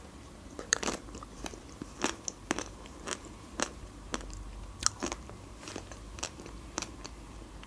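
Close-up biting and chewing of a chocolate-coated Magnum ice cream bar: the hard chocolate shell cracks and crunches in a string of sharp, irregular crackles, with wet mouth sounds between.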